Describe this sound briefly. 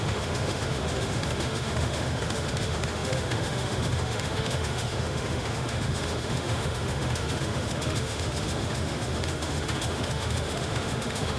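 Single-cylinder stationary diesel engine running steadily and belt-driving a rice milling machine, a continuous rapid chugging with the mill's rumble.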